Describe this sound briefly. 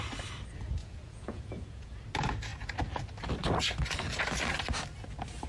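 Paper pages of a paperback book being turned by hand: rustling and handling noise with a few sharp taps.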